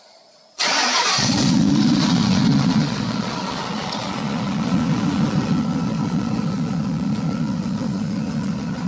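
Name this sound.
truck exhaust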